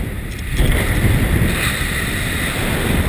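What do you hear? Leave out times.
Airflow of paragliding flight buffeting the microphone: a steady low rumble of wind that swells and eases in gusts.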